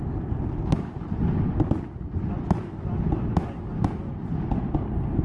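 Fireworks display: a dozen or so sharp cracks and bangs at irregular intervals over a continuous low rumble.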